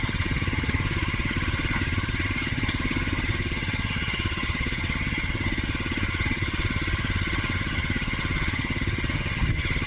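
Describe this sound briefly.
Dirt bike engine running under changing throttle on a rough trail, with low rumble of buffeting on the bike-mounted microphone. Several sharp knocks from the bike jolting over bumps.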